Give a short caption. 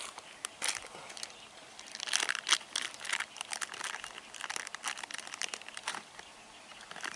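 Crinkling, crackling rustle close to the microphone in three bursts.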